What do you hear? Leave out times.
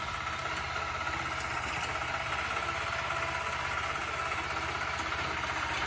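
BCS 622 reaper-binder's engine running steadily as the machine cuts wheat.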